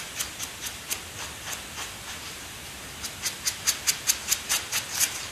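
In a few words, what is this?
paint dabbing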